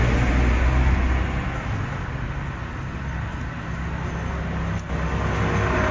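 Steady low engine rumble of a motor vehicle running, easing off a little in the middle and growing again near the end.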